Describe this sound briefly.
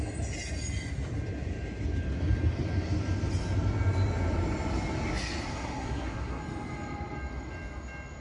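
CN double-stack container freight train passing at close range: a steady low rumble of wheels on rail, with several short high-pitched wheel squeals and screeches along the way.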